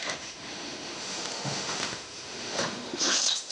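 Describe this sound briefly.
Water running from a bathroom washbasin tap into the basin.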